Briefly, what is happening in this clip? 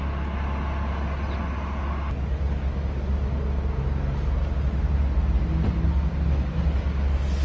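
A Stadler WINK multiple unit running on its diesel engine, approaching slowly with a steady low hum.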